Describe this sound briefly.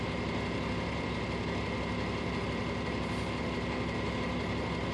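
Vehicle engine idling steadily, heard from inside the cab, with a constant high whine over the hum.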